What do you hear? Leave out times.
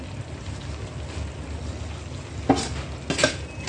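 A spatula stirring and scraping in a pan as chana dal is worked into hot one-thread sugar syrup, in quick repeated strokes.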